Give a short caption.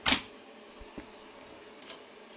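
Clear polycarbonate dust-shoe parts being handled and fitted: small taps and clicks.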